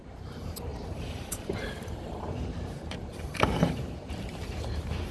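Low steady outdoor rumble, with a few faint clicks and a brief voice sound about three and a half seconds in.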